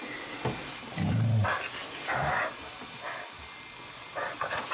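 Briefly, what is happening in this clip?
Two dogs play-wrestling.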